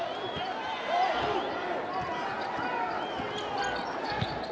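Arena crowd murmur during live basketball play, with a basketball bouncing on the hardwood court a few times.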